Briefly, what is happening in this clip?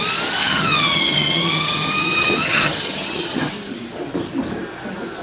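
Cordless drill-driver running under load as it bores or drives into a timber post.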